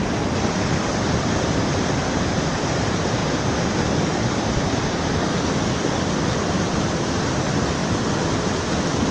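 Whitewater rapids on the Boise River rushing steadily over rocks.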